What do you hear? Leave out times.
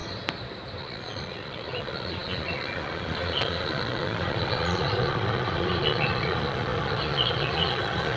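Outdoor field ambience: scattered short bird chirps and insect noise over a low steady hum that slowly grows louder.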